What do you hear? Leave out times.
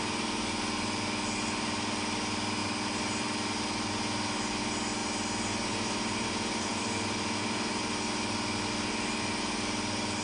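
1995 Haas VF-3 CNC vertical mill's end mill cutting an aluminium soft-jaw block, a steady machining whine over a hiss.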